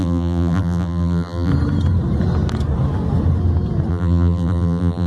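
Moving car heard from inside the cabin: a steady low rumble of engine and road noise while driving.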